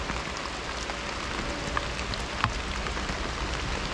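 Steady rain falling in woodland, with scattered sharp drops ticking, the loudest a little under two and a half seconds in.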